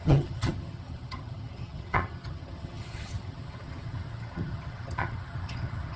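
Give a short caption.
Socket ratchet clicking in a few separate, unevenly spaced clicks as it is fitted and worked on a bolt.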